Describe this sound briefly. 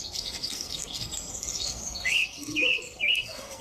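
Small birds chirping repeatedly, with a quick trill now and then.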